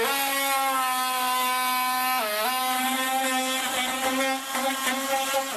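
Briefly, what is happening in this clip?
Cordless oscillating multi-tool cutting into wooden trim with a steady buzz.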